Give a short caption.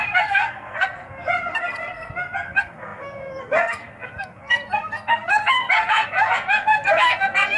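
Coyotes giving a rapid run of short, high, overlapping yips and whines, courtship calling in the mating season.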